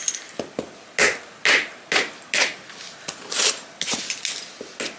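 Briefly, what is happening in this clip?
Percussion flaking of a stone disc biface with a billet: runs of quick, light taps against the stone's edge, broken by a few single harder strikes that knock off flakes.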